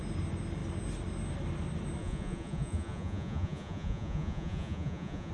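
City bus in motion: a steady low engine and road rumble.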